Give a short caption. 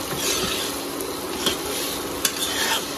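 Spiced potato pieces sizzling as they are dry-fried in oil and masala in a non-stick wok, while a perforated steel spatula stirs and scrapes through them, with a few sharp clicks of the spatula against the pan.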